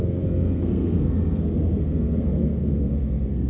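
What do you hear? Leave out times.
Sport motorcycle engine running steadily beneath an on-board microphone at low city speed.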